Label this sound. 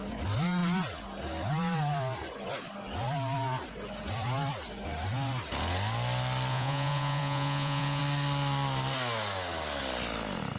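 chainsaw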